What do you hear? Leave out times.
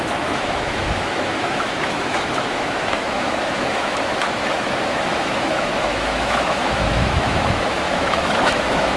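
Pool water splashing and lapping softly around a swimmer, with a few brief sharp clicks.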